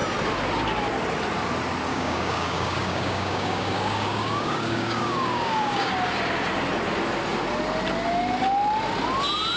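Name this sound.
bus horn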